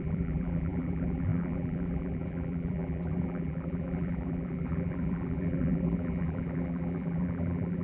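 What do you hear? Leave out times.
Medical helicopter's rotors and turbine engines running loud and steady as it lifts off and climbs away, a deep rumble throughout.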